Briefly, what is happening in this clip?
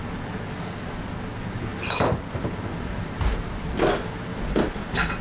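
Metal hand tools clinking and clattering as they are handled and set down: about a dozen sharp, irregular clinks, over a low steady hum.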